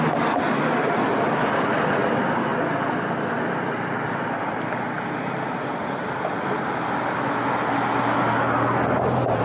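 Road traffic going by: cars passing, the noise swelling and easing, with a brief dropout near the end.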